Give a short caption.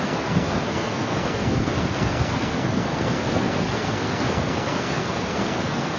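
Whitewater cascades of a boulder-strewn mountain creek, rushing steadily and loudly without a break.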